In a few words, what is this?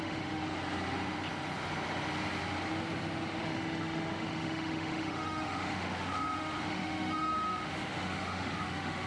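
excavator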